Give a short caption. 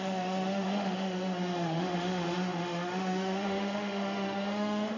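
Turbocharged diesel pickup engine under full load pulling a sled.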